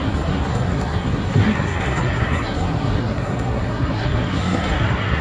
Nathan D Perlman Pl, New York, NY, USA - Stuyvesant Square Park
Calm Thursday morning on Stuyvesant Square Park.
United States, 17 February 2022